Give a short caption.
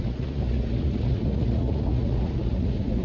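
Rolling thunder rumbling over steady rain.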